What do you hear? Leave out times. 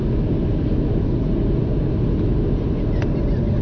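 Steady low rumble of airflow and engine noise inside the cockpit of a Gulfstream business jet on final approach.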